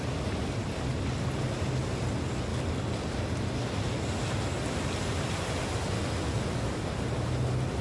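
Surf washing on the beach with wind blowing on the microphone: a steady noise, heaviest at the low end, with no distinct events.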